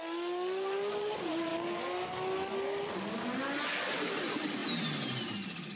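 Sports car engine revving hard, rising in pitch with an upshift about a second in, then falling in pitch, with a falling high whoosh over the last two seconds.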